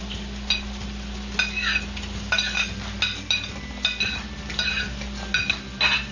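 A metal spoon scraping and clinking against a bowl as cooked rice is scooped out into a hot frying pan: a run of sharp, ringing clinks, closest together from about one and a half seconds in to near the end, over a steady low hum.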